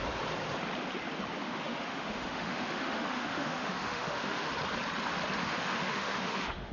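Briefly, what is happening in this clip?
Shallow mountain stream flowing over gravel and stones.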